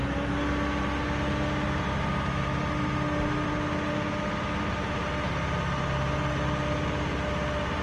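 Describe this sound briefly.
Boat travel lift's engine running steadily as the hoist drives along with a boat in its slings, with a steady whine over the drone.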